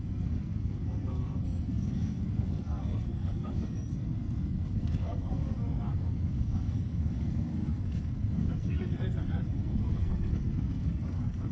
Satzvey, Bahnübergang, Rockertreffen
samstag, 5.7.2008, 14:20
treffen des rockerclubs Gremium MC in satzvey, strasse gesperrt, ca. 1500 motorräder, mitglieder des clubs unterhalten sich mit polizisten am bahnübergang, zug fährt vorbei.